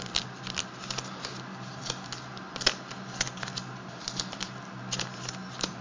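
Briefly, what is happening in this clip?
Hockey trading cards being picked up and sorted by hand: faint, irregular clicks and rustles of card stock, over a steady low hum.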